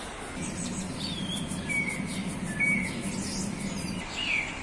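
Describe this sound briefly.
Small birds chirping in short, scattered calls over a steady background hiss.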